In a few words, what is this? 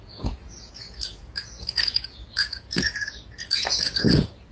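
lace bobbins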